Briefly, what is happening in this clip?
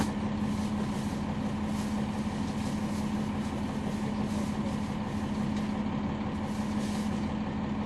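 A NABI 40-foot transit bus's Cummins ISL9 diesel engine and ZF Ecolife automatic transmission, heard from on board while running steadily.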